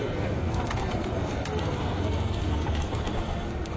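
Domestic pigeons in wire cages cooing against the background hubbub of a crowded market, with scattered sharp clicks.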